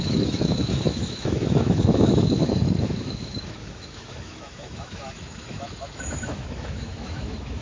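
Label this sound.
vehicle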